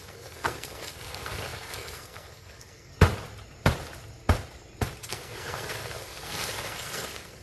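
Four sharp strikes in quick succession, about two-thirds of a second apart, between stretches of softer rustling noise.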